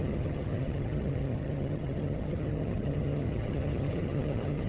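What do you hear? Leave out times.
Steady low rumbling wind noise on the microphone from the airflow past a paraglider pilot's harness in flight.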